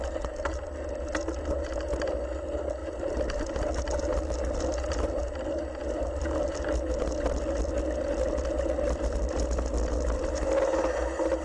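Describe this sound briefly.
A bike being ridden along a trail, heard through a mounted camera. Wind rumble buffets the microphone over a steady hum.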